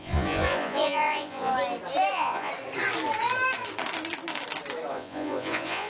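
Young children's high-pitched voices calling out and chattering as they play, with a quick run of clicks about four seconds in.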